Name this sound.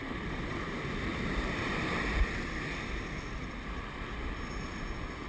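surf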